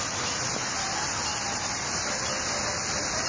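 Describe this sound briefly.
Fountain water splashing in a steady rushing hiss, with faint voices of passers-by mixed in.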